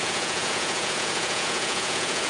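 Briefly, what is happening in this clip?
Multi-head computerized embroidery machines stitching, a steady fast mechanical clatter of the needle heads.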